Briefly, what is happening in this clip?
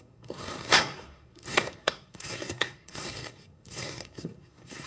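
Hands squishing and pulling apart a fluffy cloud slime, a steady crackling and tearing.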